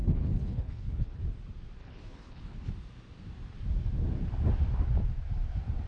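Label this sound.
wind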